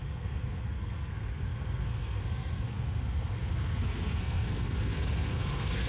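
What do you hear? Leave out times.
Jet airliner's engines at high thrust on the runway.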